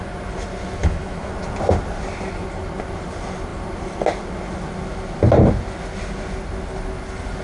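Navistar VT365 V8 turbo-diesel of a school bus idling steadily, heard from the driver's seat, with four sharp knocks and clunks in the cab, the last and loudest about three-quarters through.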